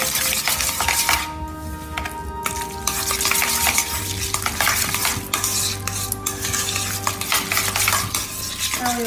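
Chopsticks stirring raw minced pork and chopped celery wonton filling in a stainless steel bowl: a steady, wet, sticky scraping, with many quick clicks of the sticks against the metal.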